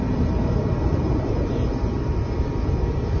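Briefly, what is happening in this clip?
Steady low outdoor rumble with a faint constant hum.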